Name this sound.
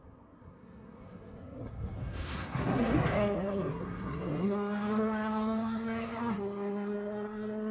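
rally car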